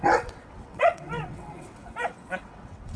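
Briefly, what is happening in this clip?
Young shepsky dogs barking in short separate calls as they play.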